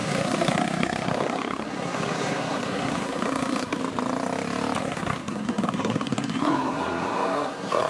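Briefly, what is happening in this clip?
Quad-bike engines revving as the quads pull away from a standing start one after another, the pitch rising and falling through the run.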